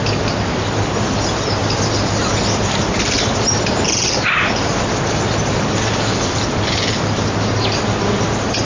Birds in the Provence
In the countryside near Lourmarin.
Lourmarin, France, 27 September, 16:00